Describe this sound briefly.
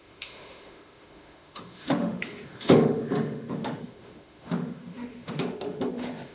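Scattered clicks, taps and scrapes of a screwdriver turning the terminal screws of plastic miniature circuit breakers in an electrical distribution panel.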